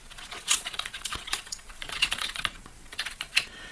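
Typing on a computer keyboard: an irregular run of faint key clicks.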